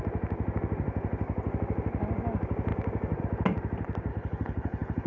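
Classic Legends Yezdi Roadster's single-cylinder engine idling with a fast, even exhaust beat, about twelve pulses a second. A single sharp clunk comes about three and a half seconds in.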